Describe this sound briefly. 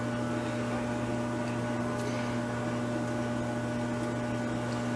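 A steady low electrical hum, even in level throughout.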